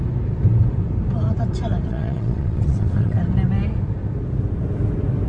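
A car driving at speed, heard from inside the cabin: a steady low rumble of road and engine noise.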